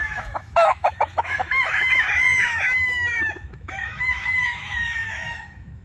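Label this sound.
rooster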